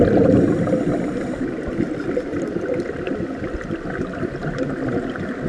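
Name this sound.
diver bubbles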